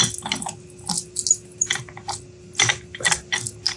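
Hardened steel crescent jaw segments of a fractal vise clicking and clinking against each other as they are moved and reset by hand: an irregular run of sharp metal clicks, about a dozen, with short pauses between.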